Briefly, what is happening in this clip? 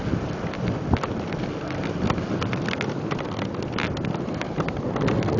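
Dog sled running over snow behind a husky team: a continuous scraping rush of the runners on the snow, with frequent knocks and rattles from the sled, and wind on the microphone.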